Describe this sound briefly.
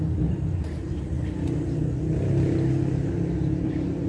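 An engine running steadily in the background, a low rumble with a wavering hum.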